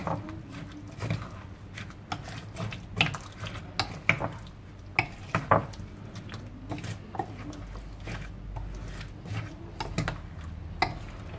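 Metal spoon stirring diced potatoes into batter in a glass bowl: faint, irregular clinks and scrapes of the spoon against the glass, with soft wet sounds of the batter.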